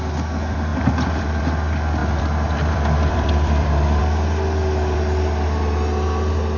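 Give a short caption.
Bobcat S450 skid-steer loader's diesel engine running steadily as it works a pile of soil.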